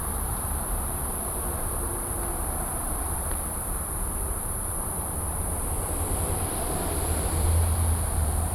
中山高速公路, Hukou Township - Insects and traffic sound
Insects and traffic sound, Next to the highway